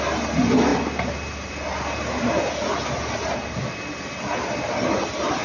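Paper-pulp moulding V-grooving machine running: steady mechanical noise with irregular clattering over a low hum, the hum dropping away about three and a half seconds in.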